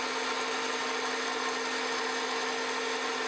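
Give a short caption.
Metal lathe turning a bronze bushing on a mandrel under a heavy roughing cut: a steady motor hum and whine under the hiss of the tool cutting.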